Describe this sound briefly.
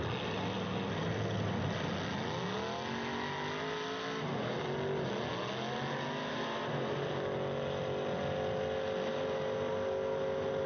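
Several demolition derby cars' engines revving hard at once, their pitches climbing and falling over one another as the cars ram and push each other on a dirt track.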